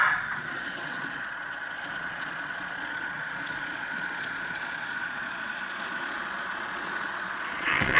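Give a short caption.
Steam locomotive sound.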